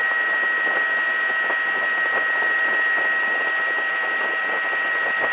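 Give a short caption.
Helicopter cabin noise heard over the crew's intercom line.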